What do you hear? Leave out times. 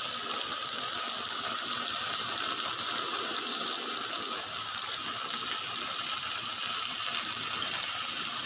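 Sliced beef and vegetables sizzling steadily on a hot tabletop grill pan, with a few sharp clicks of a stirring utensil against the pan.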